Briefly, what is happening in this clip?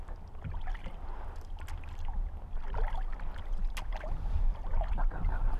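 Rowed river raft underway: water splashing and small knocks of the boat and oars, over a constant deep rumble.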